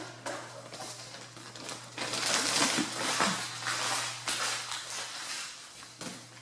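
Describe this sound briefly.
Scattered knocks and clatter of household objects being handled.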